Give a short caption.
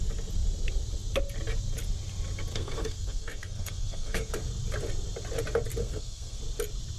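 Small metal parts clicking and clinking as a carburetor and its throttle linkage are handled and fitted onto a small engine, in scattered short clicks over a steady low rumble.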